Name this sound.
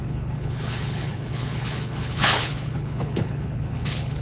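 hum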